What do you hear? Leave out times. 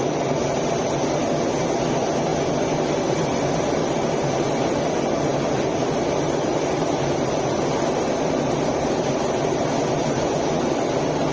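Steady in-cockpit noise of a Blue Angels F/A-18 jet in flight: engine running with rushing air, with a few steady high tones over it.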